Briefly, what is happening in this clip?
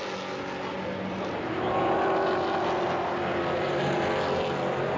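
A pack of race trucks' engines running hard together, several engine notes overlapping and rising and falling in pitch as the trucks go by.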